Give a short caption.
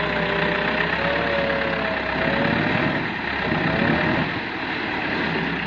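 Massey Ferguson MF 265 tractor's three-cylinder diesel engine running hard under load in soft, ploughed soil, its pitch wavering up and down as the load changes.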